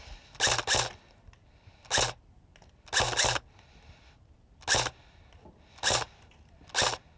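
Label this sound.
airsoft gun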